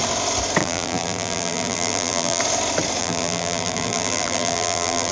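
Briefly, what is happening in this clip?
An engine aboard the fishing boat runs steadily at idle.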